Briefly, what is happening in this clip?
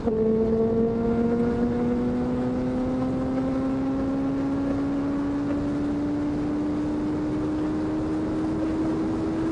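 Honda CBR650F inline-four engine under way.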